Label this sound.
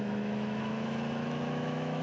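motorcycle engine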